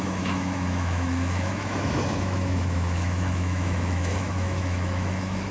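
Large Caterpillar hydraulic excavator's diesel engine running, a steady low hum.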